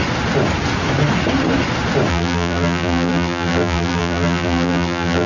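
Steady rain falling, with heavier drops landing close by two or three times a second in a dripping rhythm.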